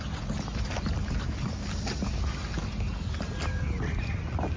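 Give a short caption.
Footsteps and irregular clicks and knocks on a park path, with people talking in the background over a steady low rumble.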